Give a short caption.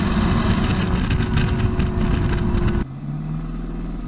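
2015 BMW X5's engine and exhaust under hard acceleration.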